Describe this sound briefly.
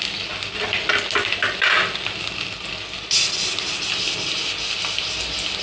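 Onion, green chillies, carrot, okra and curry leaves sizzling as they fry in oil in a pan, with a steady hiss. A steel spatula stirring them clinks and knocks against the pan now and then.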